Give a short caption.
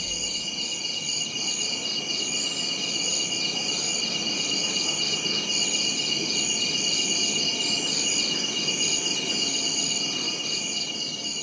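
Crickets and other night insects chirping, faint.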